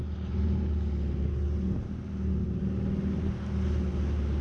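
Long-tail boat's engine running steadily under way, a loud low drone.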